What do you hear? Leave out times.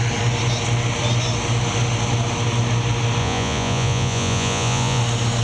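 Engine-driven hot air balloon inflator fans running steadily, a loud low hum with a rushing of air as they blow air into the balloon envelopes during inflation.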